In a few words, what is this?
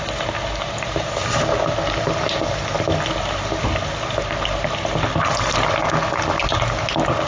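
deep frying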